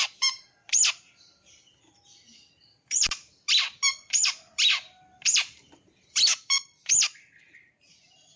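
Long-tailed shrike giving short, harsh calls in three bouts with pauses between them.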